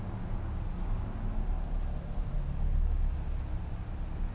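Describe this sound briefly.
Handling noise at a workbench as small magnets are set with CA glue into a plastic toilet flange.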